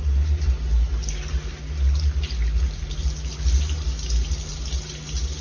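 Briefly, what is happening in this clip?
Bathroom sink tap running steadily, its stream splashing through curly weave hair extensions and into the basin as they are rinsed in cool water.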